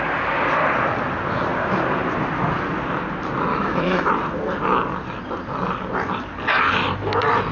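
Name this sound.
puppy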